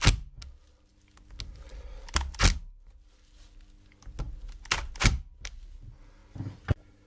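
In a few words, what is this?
drill-driver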